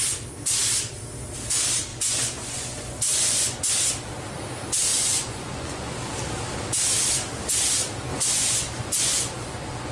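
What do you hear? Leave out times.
Gravity-feed spray gun spraying primer in short bursts of hiss.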